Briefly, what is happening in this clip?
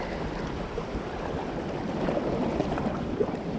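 Steady wind rushing over the microphone, with water washing against the jetty rocks underneath.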